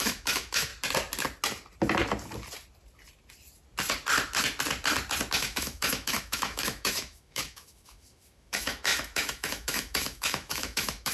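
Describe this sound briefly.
Tarot deck being shuffled by hand, the cards riffling and slapping together in rapid clicking runs, broken by a few short pauses.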